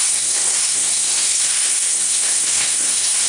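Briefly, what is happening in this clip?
Compressed-air blow gun on an air hose hissing steadily as it blasts fine dust off a car's body.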